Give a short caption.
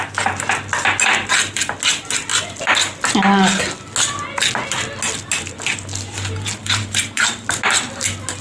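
A metal spoon clinking and scraping against a bowl as it stirs a mashed potato and egg mixture, a quick irregular run of small clicks.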